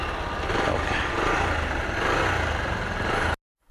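Bajaj Pulsar 220F's single-cylinder engine running steadily at a standstill, a mechanic holding the throttle grip during an oil change. The sound cuts off suddenly near the end.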